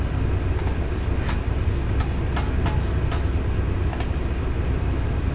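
Scattered light clicks of a computer mouse and keyboard, irregularly spaced a few to the second, over a steady low hum.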